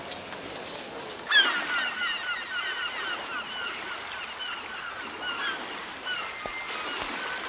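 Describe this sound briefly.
Seagulls calling.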